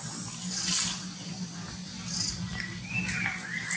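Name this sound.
ambience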